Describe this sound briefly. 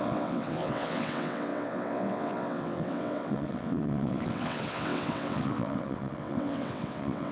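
Kawasaki JS550 stand-up jet ski with a swapped-in Tigershark 640 two-stroke twin, running at speed on the water, its engine pitch rising and falling again and again as the throttle is worked. The engine is freshly tuned and running well.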